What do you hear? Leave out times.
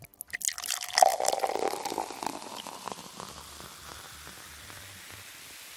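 Water rushing: a few clicks.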